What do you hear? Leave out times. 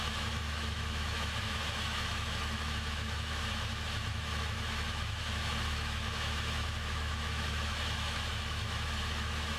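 Light single-engine propeller airplane in level cruise, heard from under the fuselage: a steady engine and propeller drone with an even rush of air.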